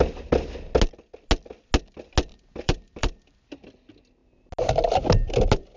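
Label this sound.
handgun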